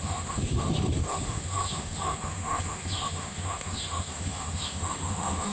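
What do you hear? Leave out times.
Cattle mooing a few times in the background, low and drawn out. Over it, a horse lopes on soft arena dirt.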